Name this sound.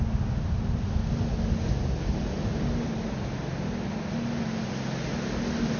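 ocean surf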